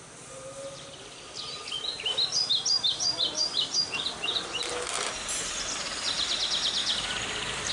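Birds singing outdoors: a run of short, repeated high chirping notes, then a fast high trill, with a brief clatter about four and a half seconds in, over a faint low background hum.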